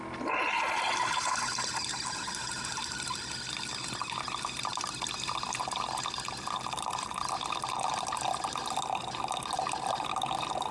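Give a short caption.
Keurig single-serve coffee maker brewing.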